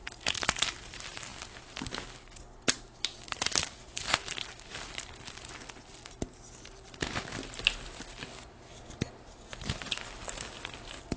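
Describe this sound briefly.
Bare hands squeezing and crumbling chunks of gym chalk: a dense run of dry crunches and crackles with gritty powdery rustling.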